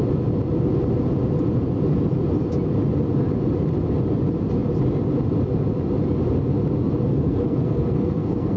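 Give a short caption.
Steady cabin roar inside an Airbus A320-232 in flight, the even drone of its IAE V2500 engines and the airflow past the fuselage, heavy in the low end.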